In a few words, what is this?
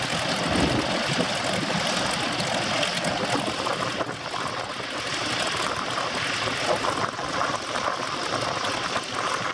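aircraft engine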